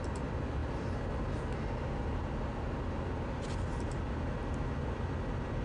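Laptop touchpad or mouse clicks, a few sharp ones, some in pairs, as a web page's randomize button is clicked over and over, over a steady low rumble of room noise.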